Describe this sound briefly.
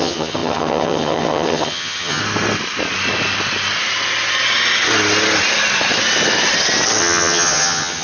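Loaded log truck's diesel engine running under load as it drives up, its pitch stepping up and down with revs and gear changes.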